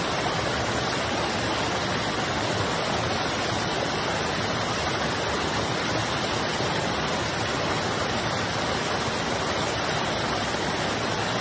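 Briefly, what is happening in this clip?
Steady rushing of a stream flowing over rocks.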